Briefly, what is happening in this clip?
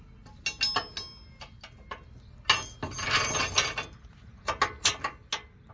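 Irregular bursts of small metal parts clinking and rattling: a flat washer and nut being worked onto a bolt by hand, behind a plastic bumper.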